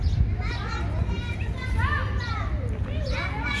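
Children's voices calling and shouting as they play, high and rising and falling in pitch, over a steady low rumble.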